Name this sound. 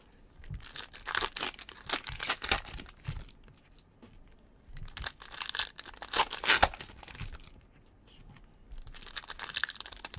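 foil wrapper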